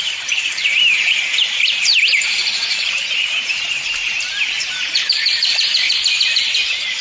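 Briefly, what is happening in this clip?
Birds chirping over a steady background hiss.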